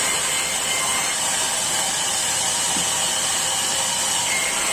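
A sawmill band saw running and ripping a wooden plank as it is fed through the blade: a steady, unbroken cutting noise with a faint high whine.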